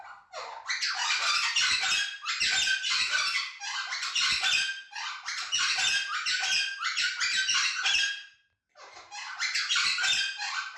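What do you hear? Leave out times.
Cuban Amazon parrots screeching loudly in two long bouts of harsh, rapidly repeated calls.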